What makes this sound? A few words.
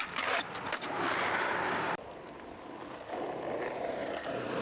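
skateboard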